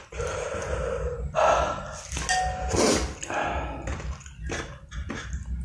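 Close-up eating sounds from a man eating a bowl of very spicy noodle soup: heavy breathing through the mouth while chewing, with a few sharp clicks of a metal spoon against the ceramic bowl.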